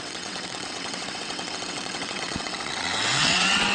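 A chainsaw running steadily, then revving up sharply about three seconds in and holding at high revs.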